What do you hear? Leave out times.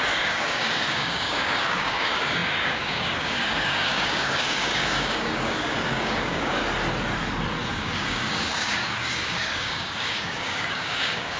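Steam locomotive 73156, a BR Standard Class 5, sending out a loud, steady hiss of escaping steam.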